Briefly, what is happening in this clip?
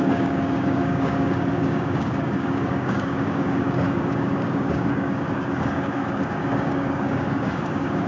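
Steady ride noise of a road vehicle travelling at speed, heard from inside.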